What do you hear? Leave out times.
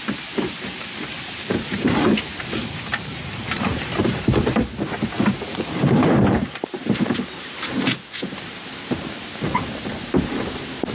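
Irregular clicks, knocks and rattles from a kayak being moved on land, picked up by a camera mounted on its deck.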